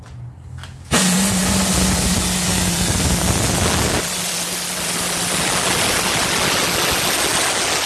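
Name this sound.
safety valve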